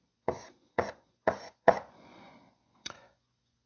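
Chalk writing on a blackboard: four sharp taps about half a second apart as the chalk strikes the board, a brief faint scrape, then one more tap about three seconds in.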